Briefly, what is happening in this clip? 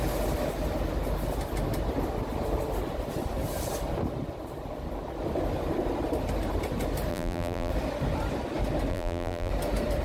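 Train running at speed behind twin WDG-3A ALCo diesel locomotives: the locomotives' engines drone with a steady hum over the rumble of the wheels, which click now and then over rail joints and points.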